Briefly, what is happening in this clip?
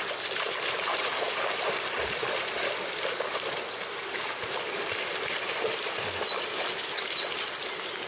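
Shallow river running steadily over stones, with small birds chirping in short high phrases in three spells.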